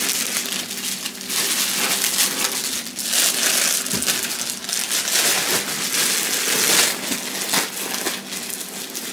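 Plastic packaging bags crinkling and rustling as items are handled and unwrapped, with one sharp click about seven and a half seconds in.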